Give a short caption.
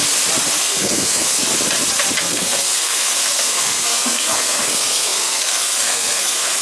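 Lots of fish sizzling on a hot grill: a steady hiss.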